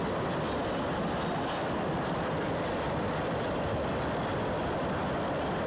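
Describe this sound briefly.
A long string of railroad tank cars rolling past at speed: a steady, loud wheel-on-rail noise that holds without a break.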